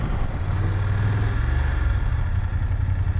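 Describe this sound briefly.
BMW F750GS motorcycle's parallel-twin engine running as the bike is ridden, its note shifting with speed early on.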